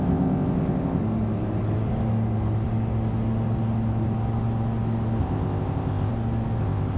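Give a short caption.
Bass boat's outboard motor running steadily at cruising speed, an even engine drone of unchanging pitch over the rush of the wake.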